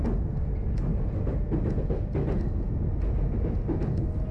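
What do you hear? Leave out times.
Running noise inside a JR East E531 series electric train, recorded in a motor car: a steady low rumble with frequent clicks of the wheels over rail joints.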